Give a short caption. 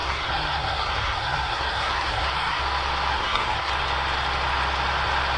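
Tractor engine running at a steady speed, with a thin steady whine over the low engine hum.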